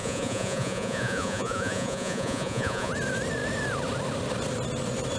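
Steady rushing airflow inside the cockpit of a Grob G103 Twin Astir glider in flight, with a thin tone over it that keeps gliding up and down in pitch.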